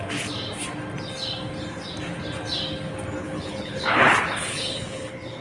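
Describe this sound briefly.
Small birds chirping over and over in short, quick calls, with a faint steady hum beneath.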